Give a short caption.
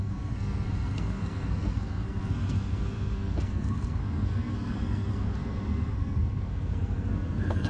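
A 2004 Chevrolet S10 Blazer's 4.3-litre V6 idling steadily.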